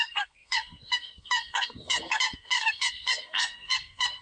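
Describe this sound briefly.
Eurasian coots calling with many short, sharp, honking calls.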